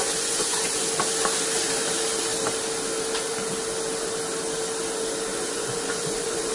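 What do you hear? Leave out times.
Meat pieces sizzling as they fry in a wok.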